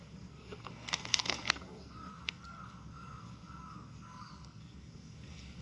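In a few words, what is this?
bird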